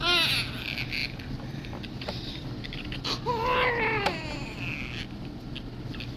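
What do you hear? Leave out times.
Newborn baby crying in three bouts.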